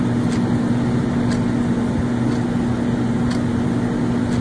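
Quartz wall clock ticking softly once a second over a steady low hum with a constant drone.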